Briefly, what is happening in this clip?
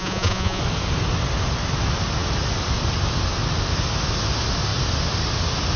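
Rushing mountain torrent.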